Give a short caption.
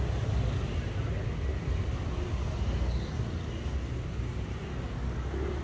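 Steady street traffic noise of motor vehicles running past.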